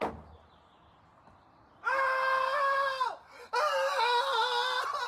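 A golf club strikes a ball with a sharp click, followed about a second later by a second knock. Then a child gives two long, loud, high-pitched yells.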